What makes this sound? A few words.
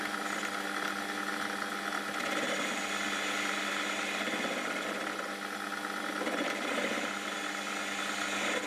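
metal lathe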